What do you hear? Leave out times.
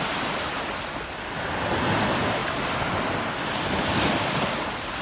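Small waves breaking and washing up a sandy beach.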